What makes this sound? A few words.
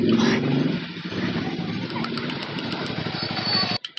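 engine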